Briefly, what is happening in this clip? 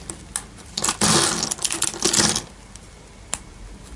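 Thin, hard plates of laundry soap snapped and crumbled between fingers.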